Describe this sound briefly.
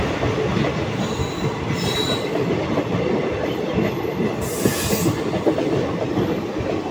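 Freight train wagons rolling past on the rails, wheels clattering with short high squeals now and then. The noise slowly grows fainter as the train moves away.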